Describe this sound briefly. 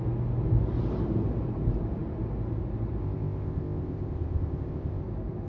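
Steady road and tyre noise of a Hyundai Ioniq Electric heard from inside the cabin at about 85 km/h, easing slightly as the car slows under regenerative braking.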